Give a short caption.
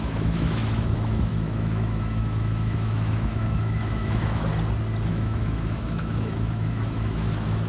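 Boat's outboard motor running steadily at low trolling speed, a constant low hum, with wind and water noise over it.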